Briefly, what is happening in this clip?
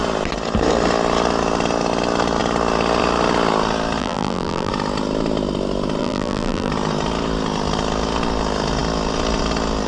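Chainsaw cutting into palm frond bases.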